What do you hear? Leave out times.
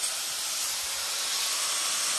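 Corded angle grinder running and cutting into a wooden board.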